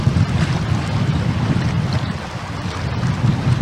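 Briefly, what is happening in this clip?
Strong wind buffeting a camcorder microphone over choppy water, a steady rumble throughout. A few steady pitched tones cut through it.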